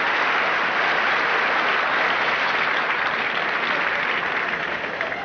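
Theatre audience applauding, a steady wash of clapping that dies down near the end.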